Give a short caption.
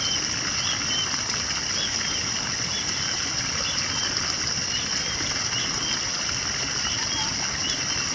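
Rural morning ambience.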